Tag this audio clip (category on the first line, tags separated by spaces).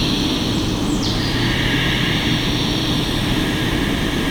Soundscapes > Nature
Dendrophone artistic-intervention soundscape weather-data modified-soundscape phenological-recording nature alice-holt-forest data-to-sound natural-soundscape raspberry-pi field-recording sound-installation